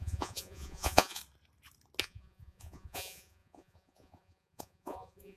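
Several sharp knocks of a cricket ball on hard surfaces, the loudest just over half a second in, over a low rumble.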